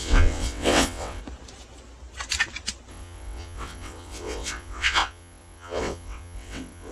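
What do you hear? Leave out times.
Dogs moving about on a hard floor.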